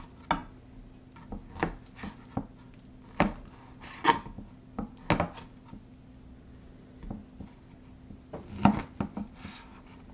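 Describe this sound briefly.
A 7-inch high-carbon stainless steel meat cleaver cutting through chuck steak, its blade knocking on a plastic cutting board in short, irregular runs of strokes with pauses between them.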